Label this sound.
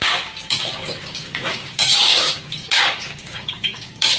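wok stirring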